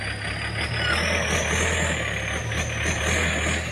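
Yanmar diesel tractor running under load as it pulls a disc plough through wet soil. The engine grows louder from about a second in until near the end, and a high whine rises and falls along with it.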